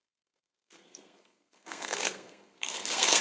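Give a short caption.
Rustling and crinkling of a paper-and-plastic jewellery packet being handled and opened, full of small clicks and taps.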